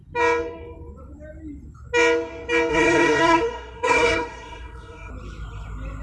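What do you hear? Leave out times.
Indian diesel locomotive's air horn sounding a series of about seven blasts, mostly short with one longer blast, as the train approaches.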